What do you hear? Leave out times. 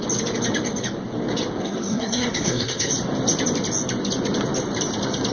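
Hummingbirds swarming a feeder.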